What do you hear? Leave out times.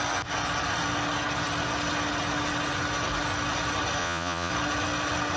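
Small electric spice grinder grinding roasted spice seeds to powder.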